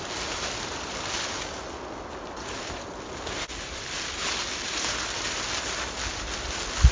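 Clear plastic sheeting faintly rustling and crinkling as it is rolled onto a wooden pole and lifted. A brief dull low thump about seven seconds in.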